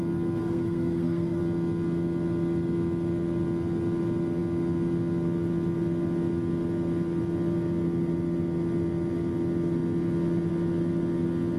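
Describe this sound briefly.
Cabin noise of a passenger jet climbing after takeoff: a steady engine drone with a low hum over a rush of noise.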